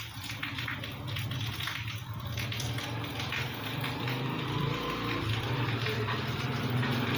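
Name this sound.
vehicle engine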